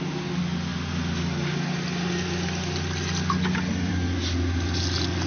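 Water pouring from a watering spout onto potted plants, over the steady low hum of a lawn mower engine running.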